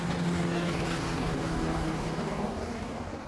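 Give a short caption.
Helicopter flying past and away with rapid rotor chop.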